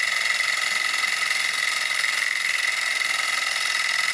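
Small gamma-type walking-beam Stirling engine running fast with its belt-driven generator: a steady mechanical whirr with a high whine, the model vibrating hard, which the owner puts down to an oversized flame driving it too fast and an out-of-balance flywheel.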